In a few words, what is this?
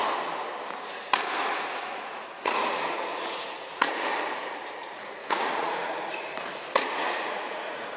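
tennis racket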